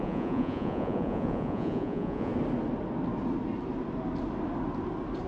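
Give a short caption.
Metro train running, heard from on board.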